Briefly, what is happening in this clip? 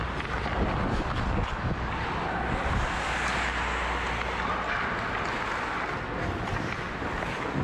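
Ice skate blades carving and scraping on rink ice during play, over a steady low rumble.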